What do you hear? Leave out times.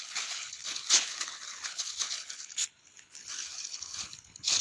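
Thin plastic bag crinkling and rustling in irregular bursts as two kittens climb, paw and tumble about in it.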